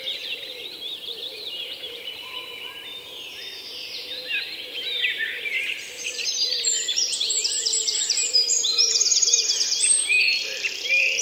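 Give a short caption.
Many small songbirds singing at once, a dense chorus of quick overlapping chirps and trills.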